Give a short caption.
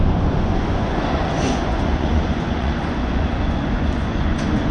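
Steady street traffic noise: a continuous low rumble of vehicles on the adjacent road, rising and falling as they pass.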